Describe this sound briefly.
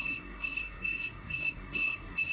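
Cat DP150 diesel forklift running under load.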